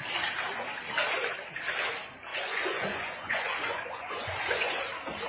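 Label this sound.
splashing water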